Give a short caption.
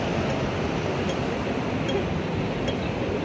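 Hong Kong pedestrian-crossing audible signal over steady street traffic noise.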